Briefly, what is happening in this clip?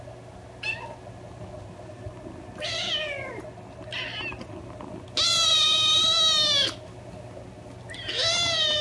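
Young kittens meowing over and over: high, thin meows that fall in pitch, some twenty of them, several overlapping as more than one kitten calls.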